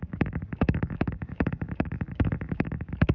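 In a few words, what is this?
footsteps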